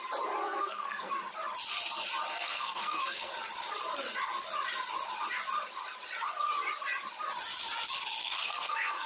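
Dosa-wrapped vegetable spring rolls going into hot oil in a nonstick pan and sizzling. A burst of sizzle about two seconds in settles into a steady fry, and a second burst comes late on as another roll is laid in.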